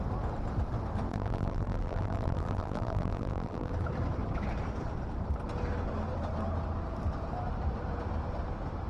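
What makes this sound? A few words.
traffic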